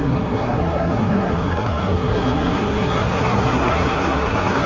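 A motor vehicle's engine running steadily, with a slight rise in pitch in the second half.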